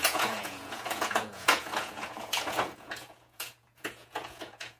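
Clear plastic blister packaging crackling and crinkling as an action figure is worked out of its tray. It is dense for about three seconds, then thins to a few scattered clicks.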